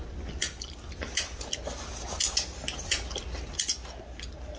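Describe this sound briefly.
Close-miked mukbang eating sounds.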